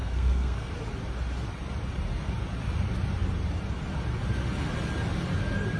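Low rumbling noise from a collapsing multi-storey building and its falling debris, swelling about half a second in. A faint thin high tone joins in the second half.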